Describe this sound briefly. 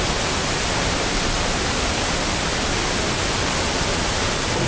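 Steady hiss of microphone and recording noise, with a few faint clicks scattered through it.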